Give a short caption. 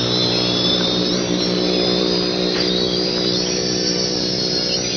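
F69 toy quadcopter drone's motors and propellers whining in flight in its slowest speed mode, the high whine wobbling up and down in pitch as it adjusts and manoeuvres.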